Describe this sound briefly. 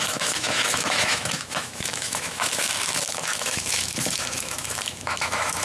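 A cardboard box being opened and handled.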